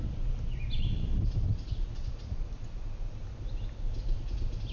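A small songbird singing short phrases, about a second in and again near the end, over a steady low rumble.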